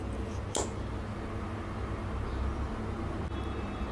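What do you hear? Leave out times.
A few short, sharp clicks and taps as makeup items and a pointed tool are handled on a tabletop.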